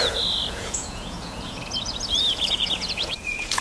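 Birds chirping, with a run of quick, high chirps in the second half. A brief scuffing noise comes right at the start.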